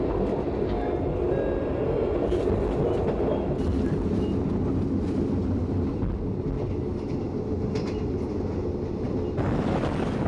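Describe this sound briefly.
Passenger train running on the rails: a steady rumble of the coach's wheels, with clickety-clack clicks as they pass over rail joints and points.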